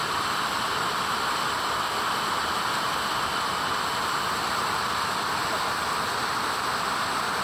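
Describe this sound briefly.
A steady, even rushing noise, like flowing water.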